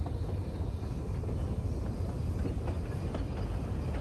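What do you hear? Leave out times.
Puffing Billy narrow-gauge steam train running, heard from an open-sided carriage: a steady low rumble of the carriages rolling on the rails.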